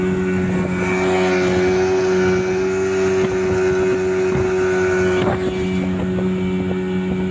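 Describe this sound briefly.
A speeding rigid inflatable boat's engine running at a steady, unchanging pitch, with wind and rushing water from the hull mixed in.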